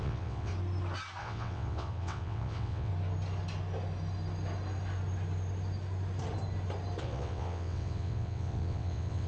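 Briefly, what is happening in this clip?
Heavy excavator diesel engine running steadily under hydraulic load, a constant low drone, with a few sharp metallic clanks and bangs scattered through it as the scrap shears cut and handle steel girders.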